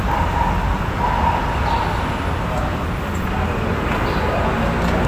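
Steady outdoor background noise with a low rumble and faint, distant voices from players on the pitch.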